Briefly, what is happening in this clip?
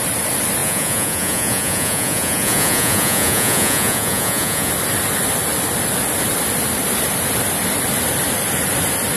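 Waterfall running high after heavy rain, white water pouring over boulders in a steady, loud rush, with a few short stretches slightly louder.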